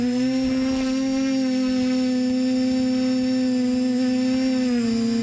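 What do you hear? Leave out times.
TBS Discovery Pro quadcopter's electric motors and propellers hovering, heard from its onboard camera: a loud, steady buzzing hum that dips briefly in pitch a few times.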